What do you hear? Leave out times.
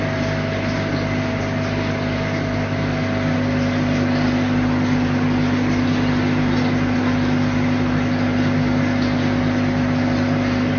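Aquarium aeration running: the steady hum of an electric air pump with bubbling from an air stone and air-driven sponge filters.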